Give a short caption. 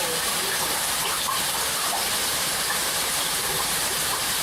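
Thunderstorm rain falling steadily, with scattered single drops landing close by.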